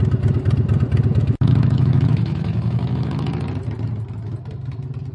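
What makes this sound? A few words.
motorcycle engine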